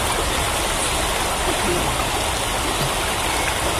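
Shallow river flowing over stones: a faint, steady rush of running water.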